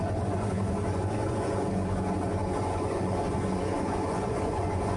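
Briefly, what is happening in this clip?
Cessna 172's piston engine and propeller running at a steady, even drone on final approach, heard from inside the cockpit.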